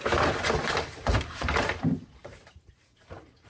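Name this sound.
paper bag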